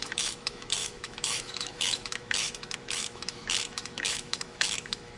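Irregular sharp clicks and rattles, a few a second, from gloved hands routing and seating an engine wiring harness and its plastic connectors and hold-downs, over a faint steady hum.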